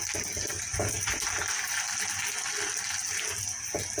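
Mooli paratha frying in ghee on a hot tawa: a steady sizzle with scattered small crackles, while a hand spreads ghee over the top. There are a few soft thumps near the end.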